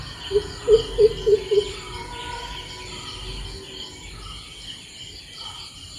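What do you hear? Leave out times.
Insects chirring steadily with a fine, fast pulse throughout.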